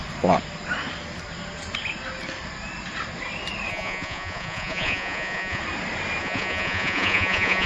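Birds chirping in the background, busier near the end. There is a sharp click at the start and a knock about half a second in as the brush cutter's blade head is handled.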